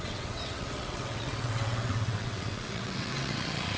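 Small motor scooter engine running close by, with a rapid steady firing beat, getting a little louder about halfway through.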